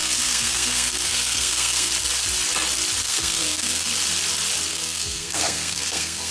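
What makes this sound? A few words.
frying pasta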